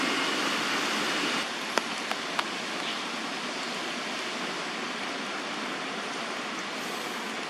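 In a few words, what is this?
ambient noise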